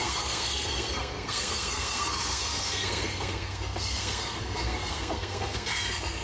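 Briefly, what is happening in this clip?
Freight train of open-top hopper cars rolling steadily across a steel deck girder bridge on timber bents: a continuous heavy low rumble of wheels on rail and bridge deck, with no break in the sound.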